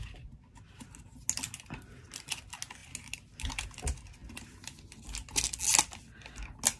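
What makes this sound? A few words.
plastic wrap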